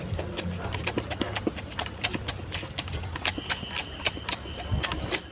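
Chewing and lip-smacking while eating mutton curry with rice: rapid, irregular wet mouth clicks. A faint thin high tone sounds for about a second and a half in the middle.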